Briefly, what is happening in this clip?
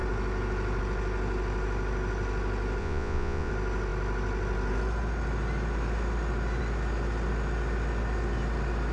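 Small crawler bulldozer's diesel engine running loud and steady under the driver's seat, its note shifting several times, with a faint high whine over it.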